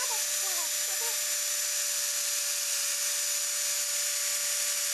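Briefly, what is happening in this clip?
Handheld power drill running steadily at one speed, its bit boring into the top of a metal scooter deck. It is slow going, and the pitch stays level throughout.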